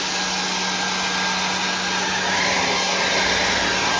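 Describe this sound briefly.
Carpet extraction machine's vacuum motor running steadily with a constant hum.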